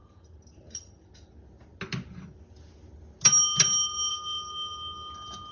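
Chrome service desk bell struck twice in quick succession about three and a half seconds in, its clear ring dying away slowly over the next few seconds. Before that, the tail of an earlier ring fades out and there are a couple of light handling knocks.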